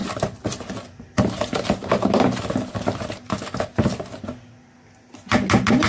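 Wooden hand whisk beating thick chocolate cake batter in a bowl: a fast run of wet slapping strokes that stops about four seconds in. A few louder sharp knocks follow near the end.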